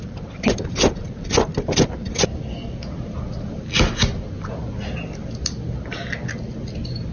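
Sharp knocks on a bamboo cutting board as vegetables are cut: five quick strikes about half a second apart, then two more a little later, before the sound drops out abruptly near the end.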